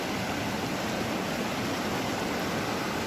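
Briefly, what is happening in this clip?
Shallow mountain stream rushing steadily over rocks and small cascades.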